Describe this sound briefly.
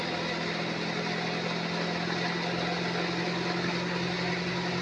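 Sawmill band saw running and cutting through a teak log, a loud, steady mechanical sawing noise.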